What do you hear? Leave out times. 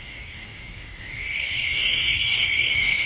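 Night insect chorus, crickets trilling steadily at a high pitch.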